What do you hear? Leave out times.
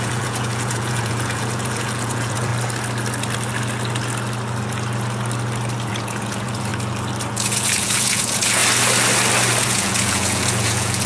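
Water pumped out of a boat pours from a hose into a plastic bucket over the steady hum of the running pump.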